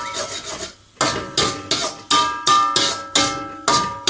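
Metal spatula chopping and scraping egg in a steel wok, striking the pan about three times a second, each strike leaving a short metallic ring. There is a brief pause about a second in.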